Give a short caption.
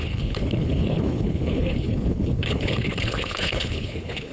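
Wind rushing over a chest-mounted action camera on a downhill mountain bike, with the tyres rolling over dirt, wooden planks and gravel and the bike rattling over bumps.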